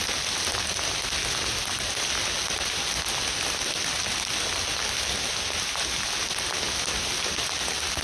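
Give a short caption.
Rain falling on forest leaves: a faint, steady hiss with many sharp single-drop ticks scattered through it.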